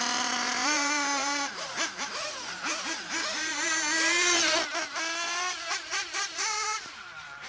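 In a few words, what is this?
nitro RC engine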